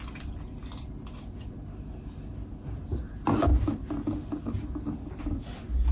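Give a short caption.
Kitchenware being handled: faint drips and small clicks.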